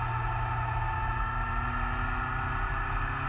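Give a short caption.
2016 BMW S1000R's inline-four engine running at a steady road speed, heard from a camera mounted on the bike.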